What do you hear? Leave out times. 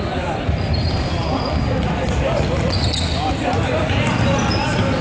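Trainers squeaking and footfalls thudding on a wooden sports-hall floor as several players run, with shouted calls in the reverberant hall.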